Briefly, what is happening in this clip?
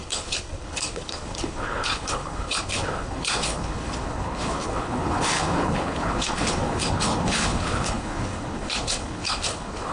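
Bonsai shears snipping twigs and shoots off a Chinese elm bonsai during winter pruning: scattered sharp snips, some in quick pairs, with short pauses between.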